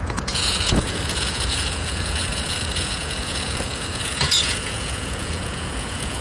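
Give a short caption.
Camping stove being lit: a run of small clicks.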